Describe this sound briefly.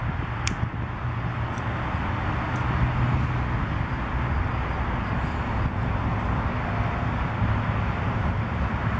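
Steady wind noise on the microphone with a low rumble.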